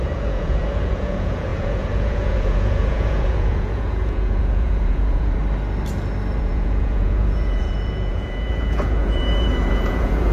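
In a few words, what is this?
train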